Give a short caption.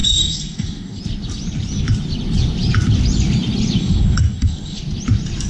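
Birds chirping in short, scattered calls, with frequent light taps as doves and brown-eared bulbuls peck seed from metal feeder dishes, over a steady low rumble.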